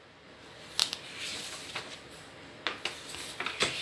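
A few light taps and knocks on a wooden tabletop as a cat paws at white rolls and pushes them about: one tap about a second in, then several near the end.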